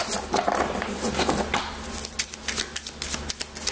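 A deck of tarot cards being shuffled by hand: a run of irregular quick clicks and flicks.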